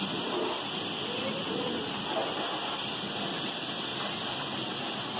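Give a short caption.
High-pressure water jet spraying against a truck's bodywork and wheels.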